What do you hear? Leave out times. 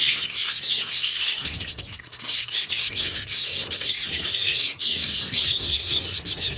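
A flock of budgerigars chattering without a break, many birds chirping at once in a dense twittering.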